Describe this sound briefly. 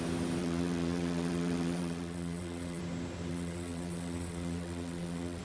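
Cabin drone of a de Havilland DHC-6-300 Twin Otter's two PT6A turboprop engines and propellers in flight.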